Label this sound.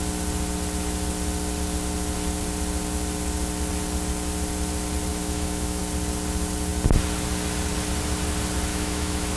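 VHS tape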